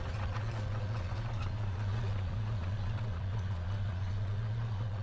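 Small Komatsu crawler bulldozer's diesel engine running steadily as the machine drives across loose dirt, with an even low hum.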